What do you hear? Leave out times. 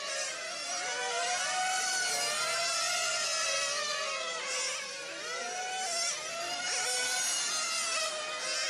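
Several 1:8 scale on-road nitro RC cars racing at once, their small two-stroke glow engines whining at high revs. The overlapping engine notes keep rising and falling in pitch as the cars lift off and accelerate.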